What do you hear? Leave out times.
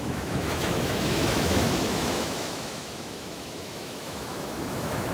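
Ocean surf breaking on a beach.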